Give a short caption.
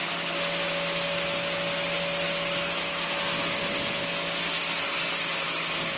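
Challenger light-sport aircraft's liquid-cooled engine and propeller running at low power.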